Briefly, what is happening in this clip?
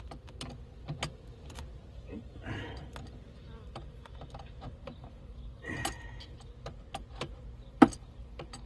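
Scattered clicks and taps of a wrench and metal coax fittings being worked on a cable line extender housing.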